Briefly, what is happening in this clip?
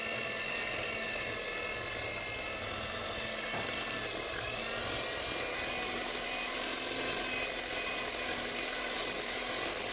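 Moulinex electric hand mixer running steadily, its beaters whipping butter and powdered sugar into a cake batter in a glass bowl.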